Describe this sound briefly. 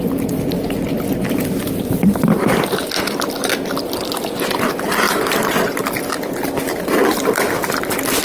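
Husky chewing raw chicken.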